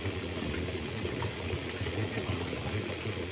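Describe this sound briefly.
Bathtub filling from a running tap: a steady, even rush of water pouring into the tub.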